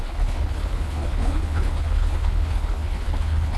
berlin, schwarzer kanal, inside - berlin, schwarzer kanal, inside